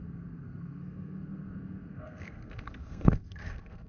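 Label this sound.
motor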